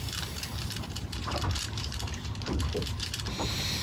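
Irregular light clicks and taps of hand tools and small hardware: a screwdriver working at a stainless steel pump-mounting bracket held in locking pliers, over a low rumble.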